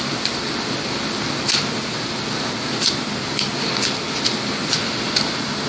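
Hands squeezing and turning a foam squishy toy with a small metal-clasped strap: scattered faint clicks, about nine at irregular moments, over a steady low hiss.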